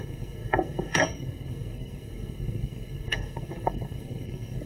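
Clay mug cylinder being handled and shaped on a wooden board: three sharp knocks in the first second and a half, then a few lighter taps about three and a half seconds in.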